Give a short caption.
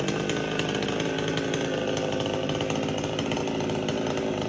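Chainsaw running steadily at high speed.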